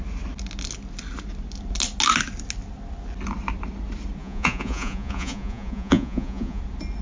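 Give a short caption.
Plastic screw cap being twisted off a syrup bottle.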